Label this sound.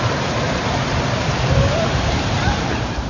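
stream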